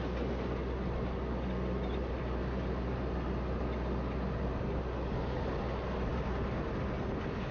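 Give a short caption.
Yanmar compact tractor's diesel engine running steadily under way, with the rattle and clatter of an antique hay rake being towed through cut hay.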